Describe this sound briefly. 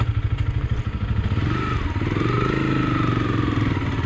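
Honda CRF300L Rally's single-cylinder engine running while riding on dirt and gravel trails, heard from on the bike with heavy wind noise on the microphone.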